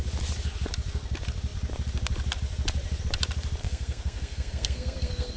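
An engine running steadily, a rapid, even low pulsing, with scattered clicks and rattles over it.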